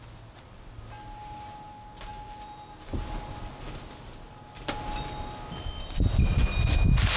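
Wind chimes ringing in a light breeze: several long ringing tones at different pitches overlap and fade, with a few light strikes. Near the end a low rumble comes in on the microphone.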